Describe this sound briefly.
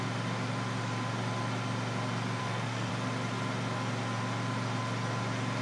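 Engine idling steadily: a constant low drone with a thin, steady whine above it, unchanging throughout.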